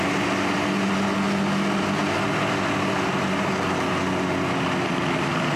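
KTM Duke 390's single-cylinder engine running at a steady low road speed, heard from the rider's seat over a steady rush of noise.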